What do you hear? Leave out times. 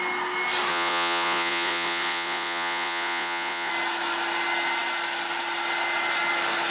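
The onboard vacuum motor of a Desiderio Plus commercial steamer runs steadily, sucking at the folds of an upholstered chair.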